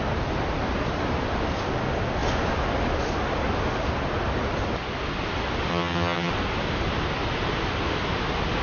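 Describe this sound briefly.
Steady rushing of water pouring down the broad stepped spillway of Dartmouth Dam, a full reservoir overflowing its crest.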